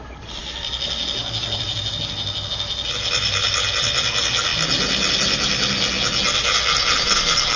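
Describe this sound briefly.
Metal chak-pur sand funnels being rasped, a rod drawn along their ridged sides to trickle coloured sand onto a sand mandala, making a steady, fast metallic rasp with a ringing edge.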